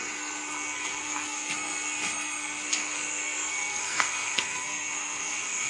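Steady machine hum from a truck tyre changer, with a few light metallic clicks as the wheel is handled.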